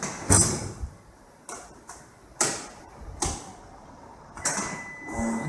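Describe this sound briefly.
Forklift rotator-and-clamp attachment being worked: irregular clunks and clicks of metal parts.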